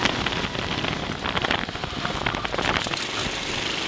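Go-kart engine running at racing speed, heard from a camera mounted on the kart and largely drowned by wind buffeting on the microphone, with a few short knocks from the chassis.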